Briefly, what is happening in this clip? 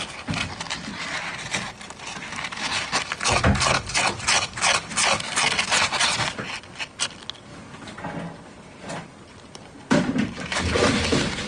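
Pet hedgehogs scrabbling and digging in a tray of pellet litter: irregular bursts of rustling and scratching with small clicks.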